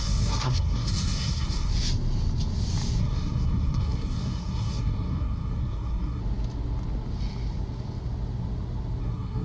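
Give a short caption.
Car cabin noise while driving slowly: a steady low rumble of engine and tyres.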